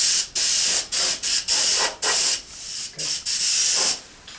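Airbrush spraying pearl base-coat paint onto a fish replica: a hiss of air and paint in short on-off bursts as the trigger is worked, stopping a little after four seconds in.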